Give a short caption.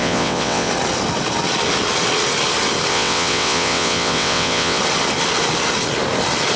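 Power ice auger's small engine running at high speed without a break, boring a hole through lake ice; its pitch wavers slightly as the load changes.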